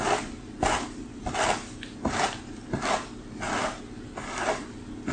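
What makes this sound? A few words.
hair scratching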